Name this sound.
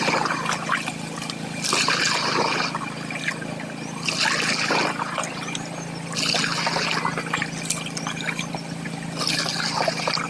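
pouring liquid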